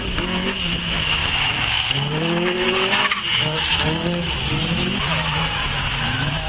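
Race car engine revving hard and dropping back through gear changes, its pitch climbing and falling several times as it drives a time-attack course.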